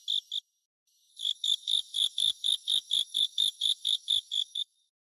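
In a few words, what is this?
grasshopper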